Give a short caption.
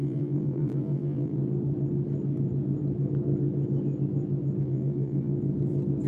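Electric trolling motor on a kayak humming steadily.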